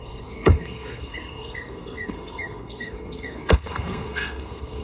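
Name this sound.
axe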